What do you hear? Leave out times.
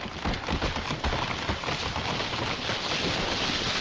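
Rain.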